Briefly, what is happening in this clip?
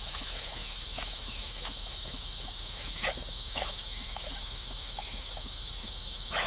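Steady, high-pitched chorus of summer insects in the trees, with a few brief sounds from two swimming Labradors.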